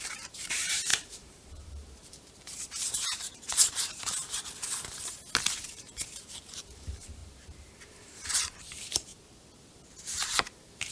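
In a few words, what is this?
card pack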